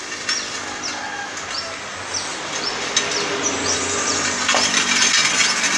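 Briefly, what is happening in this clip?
Homemade three-wheeled mini tractor with an electric motor driving over a dirt path, running with very little motor noise.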